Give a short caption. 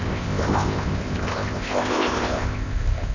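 Riverbank ambience.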